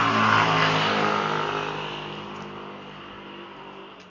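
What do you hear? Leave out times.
A car driving past on the road.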